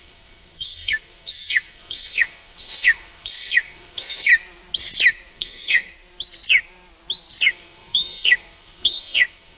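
Golden eagle at the nest calling: a series of about a dozen high whistled calls, each rising briefly and then sliding steeply down, about one every 0.7 s, stopping just before the end.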